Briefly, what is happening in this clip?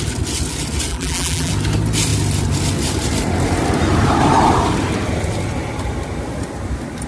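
Road traffic running past a roadside stall.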